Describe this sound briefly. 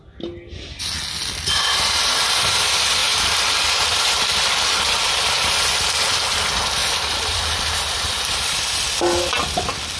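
Batter pancake frying on a hot iron tawa.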